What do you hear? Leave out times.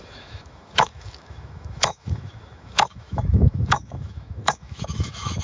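A knife cutting raw beef rib on a wooden stump chopping board.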